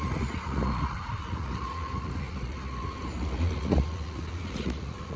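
Wind buffeting the microphone over the rumble of passing road traffic, with a thin high beep repeating about once a second, and a single bump about four seconds in.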